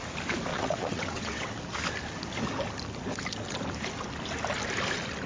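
Water lapping and sloshing against a plastic kayak hull and a surfaced whale's back, with scattered light knocks.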